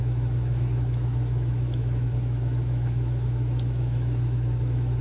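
Steady low hum with an even hiss over it, from a running machine, with two faint clicks partway through.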